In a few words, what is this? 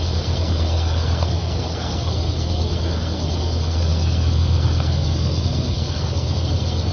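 insect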